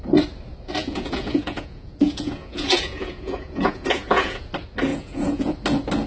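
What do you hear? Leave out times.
Homemade wrist roller in use, its bar turning in the wooden frame as the cord to the cement blocks winds and unwinds, giving a run of irregular clicks and creaks.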